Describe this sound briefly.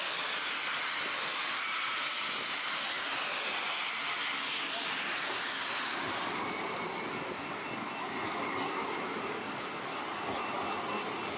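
CAF Urbos 3 tram running past at close range, its steel wheels rolling on the rails with a faint steady whine over the rushing noise.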